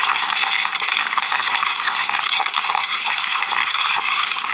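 Water running steadily from the camper van's sink tap into a plastic measuring jug.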